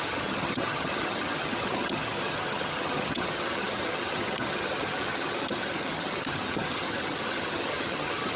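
Fabric scissors snipping through folded fabric in an angled cut: a short sharp click each time the blades close, roughly once every second and a quarter, six or seven in all, with two close together near the end.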